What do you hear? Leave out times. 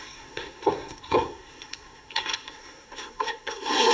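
Clicks and knocks of an abrasive disc being handled and fitted onto a benchtop horizontal lapping machine.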